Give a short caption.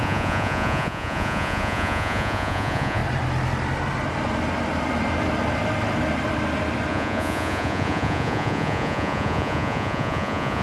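Farm tractors' diesel engines running as the tractors drive past one after another, including a John Deere and a Ford 7840. The engine sound is loud and steady.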